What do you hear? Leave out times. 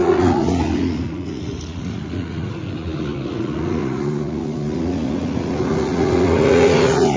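A pack of dirt-track stock cars running at racing speed, their engine notes rising and falling as they go through the turns.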